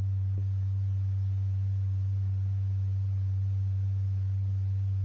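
A steady low pure tone held at one pitch, with a faint higher overtone: the tone that vibrates the diaphragm strewn with lycopodium powder, throwing the powder up where the waves summate.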